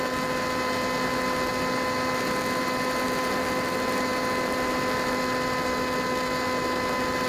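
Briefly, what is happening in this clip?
Model aircraft's motor and propeller giving a steady whine over wind rush, picked up by the onboard camera's microphone.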